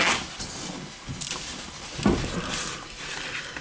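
Two short papery rustles, a loud one at the start and a smaller one about two seconds later, as a paper towel is handled to wipe a water brush clean.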